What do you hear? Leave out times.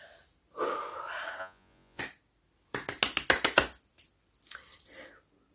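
Deep sniffs through the nose, smelling perfume oil on the skin of the forearm.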